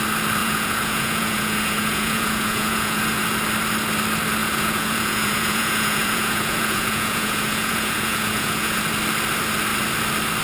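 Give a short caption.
Jet ski engine running steadily at towing speed, with the rush and spray of its jet wash.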